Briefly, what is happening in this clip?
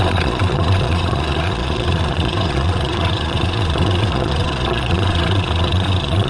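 Toyota Land Cruiser on the move.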